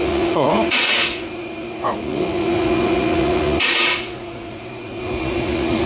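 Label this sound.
hum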